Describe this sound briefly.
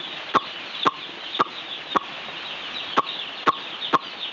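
A large flock of young chicks peeping continuously in a high chorus.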